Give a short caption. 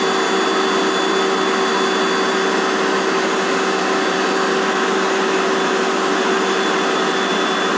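A 6-gallon, 2.25-horsepower wet/dry shop vacuum running steadily, a motor whine over the rush of air, its hose nozzle being worked over upholstery.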